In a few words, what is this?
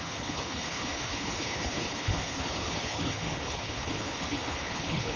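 circular saw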